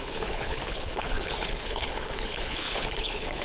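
Gravel bike tyres rolling over a dirt-and-gravel trail: a steady rough rumble with scattered sharp ticks and rattles from stones and the bike, and a brief hiss about two and a half seconds in.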